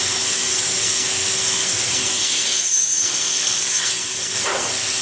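PMI-455 A-Type automatic precision extrusion saw running with a steady machine hiss and hum. The sound changes about two and a half seconds in, with a high tone for a second or so, and a short burst of noise comes about four and a half seconds in.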